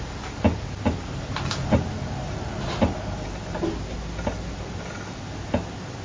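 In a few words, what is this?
lathe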